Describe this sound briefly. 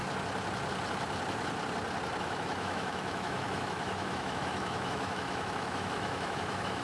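Engine of a full-size SUV running steadily at low speed as it crawls through deep mud, with no revving.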